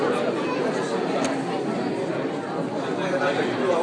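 Many people talking at once in a large room, an indistinct hubbub of chatter; a single sharp click about one and a half seconds in.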